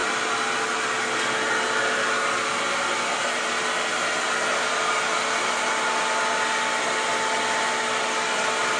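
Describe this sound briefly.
Titan T1400 canister vacuum cleaner running steadily: an even rush of air with a steady motor whine over it.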